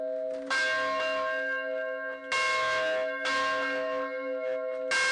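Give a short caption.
1817 Paul Revere church bell, swinging in its white oak cradle and ringing.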